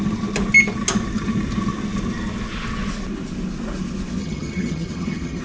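Electric oven's keypad beeps once, a short high beep about half a second in as the bake setting is entered, with a couple of button clicks around it. A steady low hum runs underneath.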